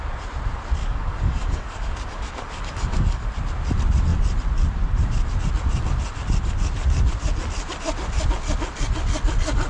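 Folding hand saw cutting through a birch branch in steady back-and-forth strokes, louder from about two and a half seconds in, with wind buffeting the microphone.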